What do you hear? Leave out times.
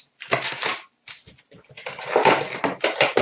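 A cardboard hobby box of card packs being opened and the wrapped packs handled and torn into. It sounds as irregular bursts of crinkling, rustling and tearing, with short pauses between them.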